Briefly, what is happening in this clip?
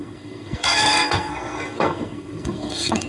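Dishes and cutlery being handled on a kitchen counter.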